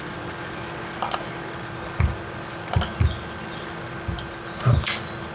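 Computer mouse clicks, about eight scattered short clicks, some in quick pairs, over a faint steady hum, as items are picked from a menu on screen.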